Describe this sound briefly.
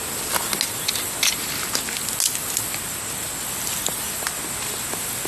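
Dry leaves and small twigs being crumpled and snapped by hand while the tinder is fed.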